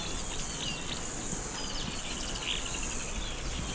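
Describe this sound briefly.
Grassland ambience.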